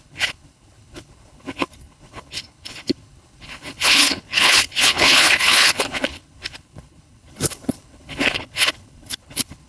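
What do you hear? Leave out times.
Plastic Lego Technic beams and pins being handled and pressed together: scattered small clicks and snaps.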